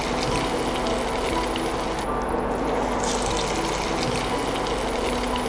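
Dal-paste gujiyas deep-frying in hot oil: a steady sizzle with fine crackling. The crackle thins out briefly about two seconds in, then picks up again as another piece goes into the oil.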